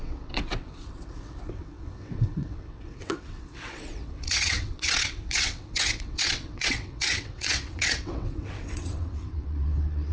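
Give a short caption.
Hand-twisted salt grinder over a dish of olive oil, about ten quick crunching turns in a steady rhythm.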